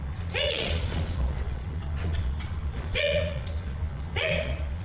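Dog barking: three short single barks, spaced irregularly, about half a second in, past the middle and again a beat later.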